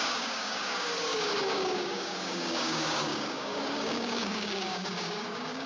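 1960s Formula One racing car engine running hard, its pitch falling slowly for several seconds and then climbing again near the end.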